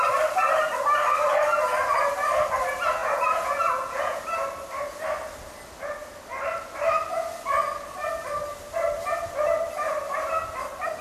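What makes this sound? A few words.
beagle pack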